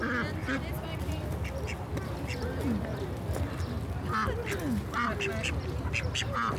The duck pond, Amners Farm, Burghfield, UK - Ducks getting fed through the wire fence
This is the sound of the ducks on Amners Farm. You can hear a nearby road, the fence pinging with the ducks pecking underneath it to get at food with their bills, and the sounds of parents and children meeting and feeding the ducks. The much raspier sounds are produced by drakes, who have a hoarse, raspy little man-duck quack, whereas the noisier more authoritative voices belong to the females. I spotted all sorts of breeds including my favourite: Khaki Campbells!